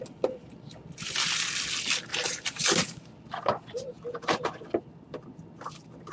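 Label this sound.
plastic wrapper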